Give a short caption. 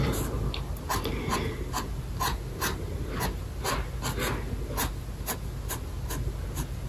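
Fine-line ink pen drawing on watercolour paper: faint scratching and tapping of the nib in many short, quick, irregular strokes.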